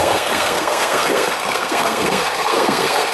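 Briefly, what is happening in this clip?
Legs in chest waders wading through shallow water: sloshing and splashing with low, uneven thumps and a few sharp knocks.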